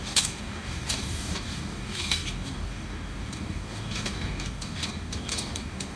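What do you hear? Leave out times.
Scattered clicks and light metallic clinks as the plastic fuser assembly and a sheet-metal bracket of an HP LaserJet P3015 printer are handled and positioned at the printer's rear.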